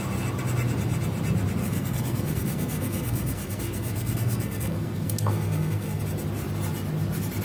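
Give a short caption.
Wooden colored pencil scratching on paper in quick, even back-and-forth shading strokes.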